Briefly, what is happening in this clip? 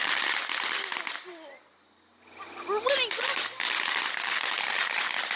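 Ground firework fountain throwing crackling sparks: a dense, rapid crackle of many small pops.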